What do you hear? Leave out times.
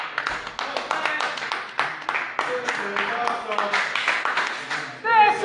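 Wrestlers' bodies landing on the ring mat with heavy thuds, mixed with shouting from a small crowd.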